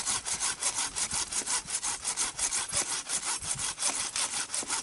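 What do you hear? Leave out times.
Hand saw with a red handle cutting through a dead branch, with fast, even back-and-forth strokes of the blade through dry wood.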